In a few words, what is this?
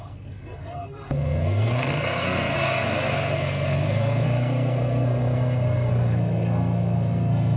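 vehicle engine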